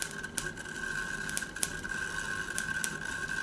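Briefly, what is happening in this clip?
A c. 1850 Barlow wheel spinning on battery current: irregular crackling clicks as its star-shaped spokes make and break contact with the mercury, over a steady high whine.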